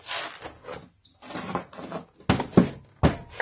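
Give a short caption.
Screws being backed out of a Craftsman portable air station's plastic housing and the case halves handled and pulled apart: irregular clicks, scrapes and plastic knocks.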